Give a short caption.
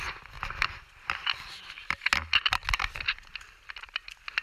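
Water splashing and sloshing as a landing net is swept through shallow river water and a hooked steelhead thrashes at the surface, with many sharp crackling knocks and a low rumble.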